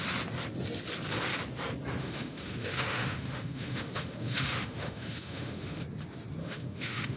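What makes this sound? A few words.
crumbling sand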